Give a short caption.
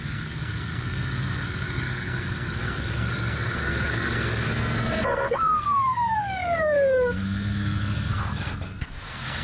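Engines of 4x4 off-road vehicles running as they drive a dirt track.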